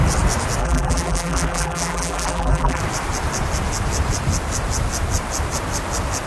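Insects chirping high-pitched in fast regular pulses, about five a second, over a low steady rumble.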